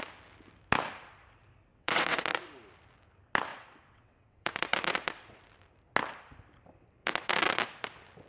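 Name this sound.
fireworks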